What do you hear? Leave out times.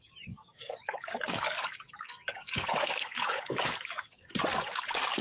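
Water splashing and dripping as a fishing net with fish in it is hauled out of the water and over the side of a wooden boat. It starts with a few knocks.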